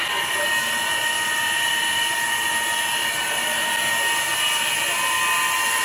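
CNC wood turning lathe cutting a long wooden post, with the blank spinning at about 517 rpm: a steady whine from the spindle drive together with the noise of the cutter shaving the wood.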